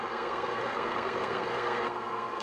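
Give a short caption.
KitchenAid Classic Plus tilt-head stand mixer running on its lowest speed, the flat paddle beating buttermilk waffle batter in the steel bowl.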